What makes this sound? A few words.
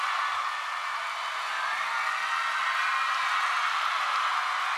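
crowd applause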